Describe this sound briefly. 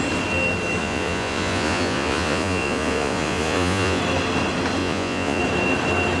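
Intermodal freight cars loaded with highway trailers rolling by steadily, a continuous rumble of steel wheels on rail. A thin, high wheel squeal from the curving track comes and goes over it.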